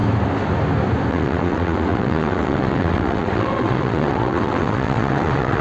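Steady low background rumble with no distinct event, with a faint short tone about three and a half seconds in.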